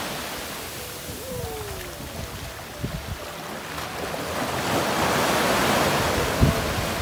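Small waves breaking and washing up the sand at the water's edge, the wash easing off and then swelling again around the middle.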